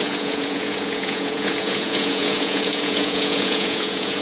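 Chopped garlic sizzling and crackling in hot oil in a wok, over a steady low hum.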